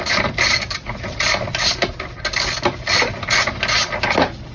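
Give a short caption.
Ratchet wrench clicking as the axle nut of an electric scooter's rear hub motor is loosened.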